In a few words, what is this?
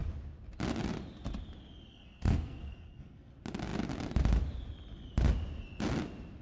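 fireworks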